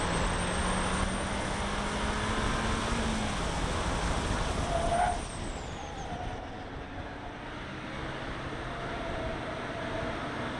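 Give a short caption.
Seat Leon Cupra R's turbocharged four-cylinder engine pulling hard at track speed. Its pitch climbs and drops back at each of several gear changes, over steady road and wind noise.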